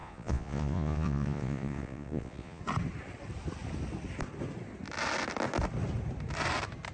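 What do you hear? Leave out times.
Aerial fireworks shells bursting overhead: a series of sharp bangs.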